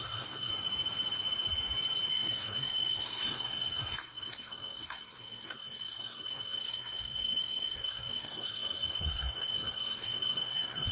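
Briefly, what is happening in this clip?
Night insects chirring in a steady, high, unbroken drone of two pitches.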